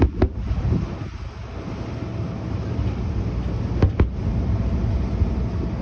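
Aerial firework shells bursting at a distance: two bangs in quick succession just after the start, another pair about three and a half seconds in, and one more near the end. Under them runs a steady low rumble of the boat and wind on the microphone.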